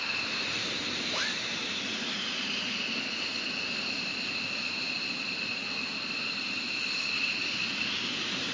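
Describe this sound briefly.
F-15E Strike Eagle twin jet engines running on the flight line: a steady high-pitched turbine whine over a rushing noise.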